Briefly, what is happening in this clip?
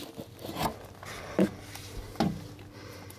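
Scraping, rustling and crunching as someone shifts and handles things in a cramped crawl space.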